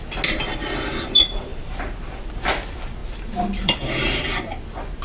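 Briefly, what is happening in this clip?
Knife and fork clinking and scraping on a plate while cutting an omelette into pieces: scattered sharp clicks.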